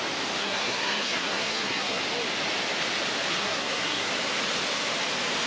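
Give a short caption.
Avalanche Creek's whitewater rushing and cascading through its narrow rock gorge: a loud, steady, unbroken rush of water.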